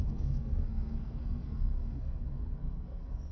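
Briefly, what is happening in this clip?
Low engine and road rumble inside the cabin of a moving Renault Sandero.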